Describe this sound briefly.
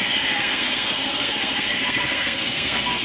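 Sawmill band saw and its machinery running steadily while timber slabs are fed through the blade, with a single thump late on.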